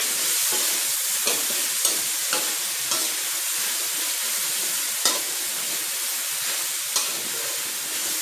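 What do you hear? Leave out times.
Hong Kong kale and minced pork stir-frying in a hot wok: a steady sizzle.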